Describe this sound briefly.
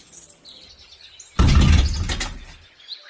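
Birds chirping.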